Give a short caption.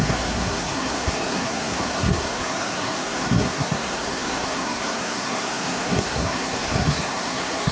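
Steady fan-like background noise, with scattered soft knocks and bumps from handling a hand mirror and mascara wand.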